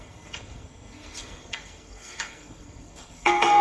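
A few faint knocks, then about three and a half seconds in a steel lid clanks against a metal cooking pot and rings on.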